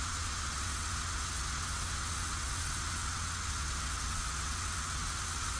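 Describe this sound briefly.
Steady radio hiss on the cockpit intercom with no transmissions, under a low hum.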